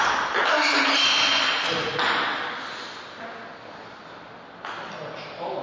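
Table tennis rally: the ball clicks sharply off rackets and table about twice a second, stopping about two seconds in. A loud shout rises over the last strokes, and two faint ball bounces follow near the end.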